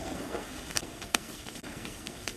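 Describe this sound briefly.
Blocks of dyed gym chalk crushed and crumbled in the hands, giving irregular crunching and crackling as the powdery chalk breaks apart.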